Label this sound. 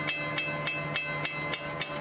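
crossing bell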